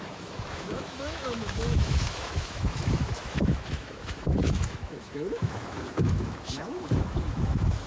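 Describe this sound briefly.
Wind buffeting the microphone in uneven gusts, with water sloshing as a hunter wades through knee-deep shallows. Faint, indistinct voices come and go under the wind.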